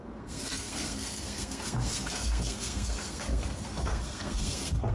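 A cloth rubbing back and forth over a quartz countertop seam, wiping and smoothing a fresh coat of seam filler. It makes a steady scuffing hiss from about half a second in to near the end, with a few soft low thumps.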